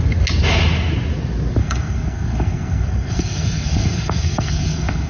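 Scattered light metallic clicks as a screwdriver pries and rocks the water pump pulley, over a steady low hum. The pulley's free play is the sign of a worn water pump bearing and bushing.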